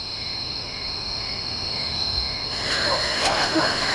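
Crickets trilling steadily at a high pitch in a night ambience; a little under three seconds in, the background thickens with faint clicks.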